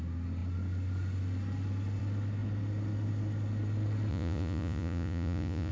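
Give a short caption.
Heavy construction machinery's diesel engine running steadily, its pitch rising and falling now and then as it works.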